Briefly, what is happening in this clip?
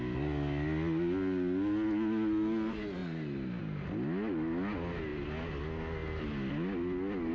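Motocross bike engine being ridden hard, revving up and dropping back over and over as the throttle is opened and closed.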